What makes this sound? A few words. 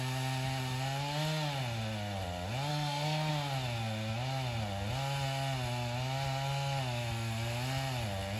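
chainsaw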